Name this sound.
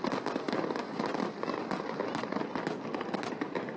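fireworks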